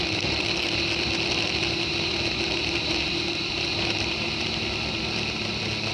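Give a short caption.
A vehicle driving at steady road speed: engine running and tyres on rough tarmac.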